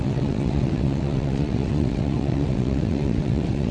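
Steady low rumble inside the cabin of an Airbus A320ceo airliner in flight: engine and airflow noise.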